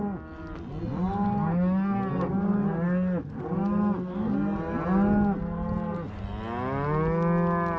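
A herd of beef cows and calves mooing, many calls overlapping one after another, with one long drawn-out moo near the end.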